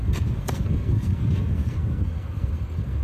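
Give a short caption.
Gusty wind buffeting the microphone with a loud, fluctuating rumble. A few sharp taps of a tennis ball sound through it.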